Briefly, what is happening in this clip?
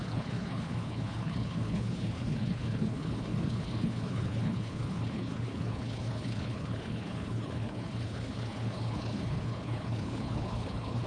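KiHa 54 diesel railcar's engine running with a steady low hum, heard from the vestibule inside the car.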